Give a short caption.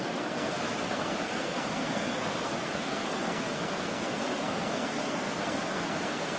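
Water pouring over a low river weir and rushing across a shallow, stony bed in a steady roar of white noise.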